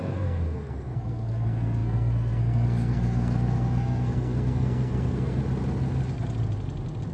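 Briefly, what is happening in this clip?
GAZelle van's engine running under way, heard from inside the cab. Its pitch climbs slowly.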